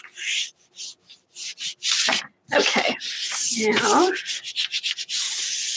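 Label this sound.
paper rubbing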